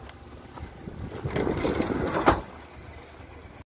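Low outdoor rumble of wind on the microphone, swelling about halfway through, with one sharp click about two and a half seconds in. The sound cuts off abruptly just before the end.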